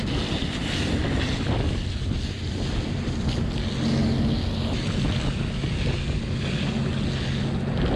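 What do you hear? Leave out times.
Fishing boat's engine running with a steady hum under the hiss and splash of a deck hose spraying water across the deck.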